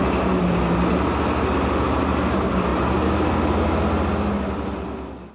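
XCMG LW300F wheel loader's diesel engine running steadily with a constant low hum. It fades out near the end.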